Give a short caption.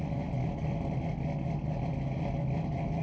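1969 Camaro SS V8 idling steadily through its exhaust while warming up after a cold start.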